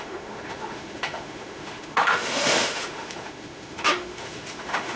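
Handling noise from a plastic computer speaker being picked up and brought to the monitor: a sharp knock with a short scraping rustle about two seconds in, another knock about four seconds in, and softer rustles after it.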